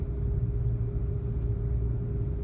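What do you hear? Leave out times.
Steady low rumble heard inside the cabin of an Airbus A330-200 taxiing after landing, with a constant hum over it.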